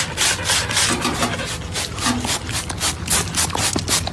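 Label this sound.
spray bottle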